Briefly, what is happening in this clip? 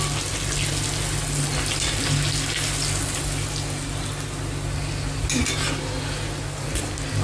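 A chhatur kochuri deep-frying in hot vegetable oil in a karahi, the oil sizzling steadily. A few light clicks come as the metal spatula touches the pan while turning the kochuri.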